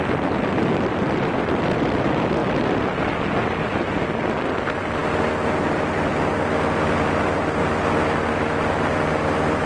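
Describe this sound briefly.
Motor paraglider's engine running steadily in flight, under heavy wind rush on the microphone.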